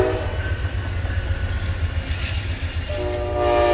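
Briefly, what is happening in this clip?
Amtrak Auto Train's GE P42DC diesel locomotives sounding their multi-chime air horn for a grade crossing in a series of blasts, several long and a few short.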